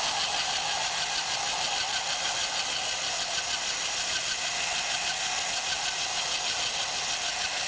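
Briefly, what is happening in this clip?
Small battery-powered electric motor of a homemade chipboard tracked vehicle running steadily as it drives the rubber-band tracks, a continuous high-pitched whir.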